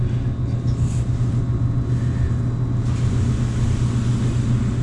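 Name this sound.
hum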